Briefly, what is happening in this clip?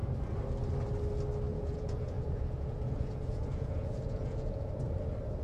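Cabin noise of the Shanghai maglev train accelerating from about 90 to 150 km/h: a steady low rumble with a tone that slowly climbs in pitch as the speed builds.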